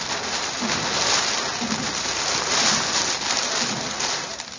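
Heavy rain beating on a car's windshield and roof, heard from inside the car as a dense, steady hiss that eases briefly near the end.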